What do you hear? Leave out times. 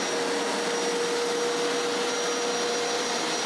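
Hoover PowerScrub XL Pet upright carpet cleaner running steadily while being pushed over carpet: a loud, even rushing noise of its suction motor with a steady whine on top.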